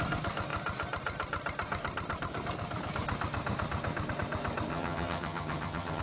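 Kubota RT140 Plus hand tractor's single-cylinder diesel engine running steadily with an even, rapid chugging beat while it works the paddy mud.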